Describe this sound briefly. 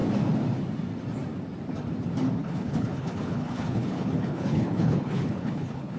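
Double-stack intermodal freight train's container well cars rolling past close by: a steady rumble of steel wheels on rail with clickety-clack over the rail joints.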